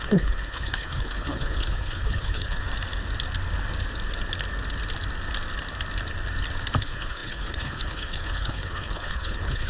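Underwater ambient sound picked up by a submerged camera: a steady hiss full of fine, dense crackling clicks, over a low rumble.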